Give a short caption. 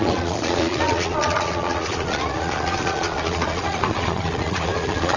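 Big Thunder Mountain Railroad mine-train roller coaster running along its track at speed: a steady loud rumble and rush of air.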